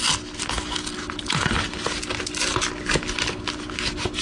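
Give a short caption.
Trading-card booster-pack packaging being crinkled and torn by hand in short, irregular rips and rustles.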